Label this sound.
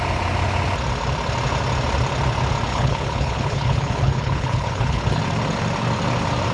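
vehicle engine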